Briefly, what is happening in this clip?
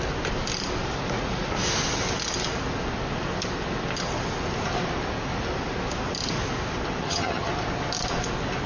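Socket ratchets clicking in short bursts with pauses between, as cylinder head bolts on a Ford 289 V8 are worked back and forth to ease them out.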